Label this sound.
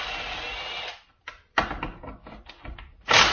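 power drill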